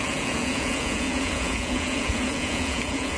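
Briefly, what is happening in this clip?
Steady rushing noise of a bicycle coasting fast downhill: wind across the handlebar-mounted microphone and tyres running on a coarse chip-seal road.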